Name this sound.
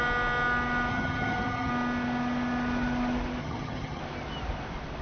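ship horn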